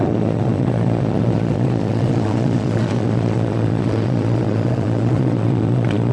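Glass-roofed elevator car descending its shaft: a steady low hum with a rushing noise. A few light ticks come near the end.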